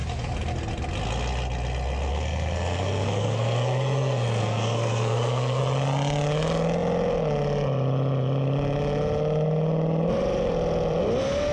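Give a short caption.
LS-family V8 with an aftermarket Texas Speed stage 1 VVT camshaft, cruising steadily with a deep exhaust note.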